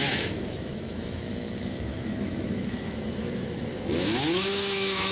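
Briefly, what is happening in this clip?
Two-stroke chainsaw cutting into the trunk of a dead pine.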